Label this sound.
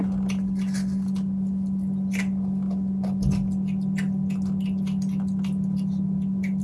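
hum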